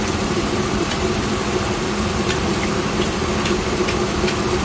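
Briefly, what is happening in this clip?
Steady mechanical hum, even in level throughout, with a few faint short clicks of someone eating by hand and chewing.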